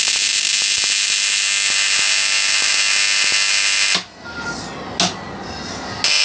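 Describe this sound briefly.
High-voltage electric arc striking onto magnesium shavings, a steady loud buzzing hiss.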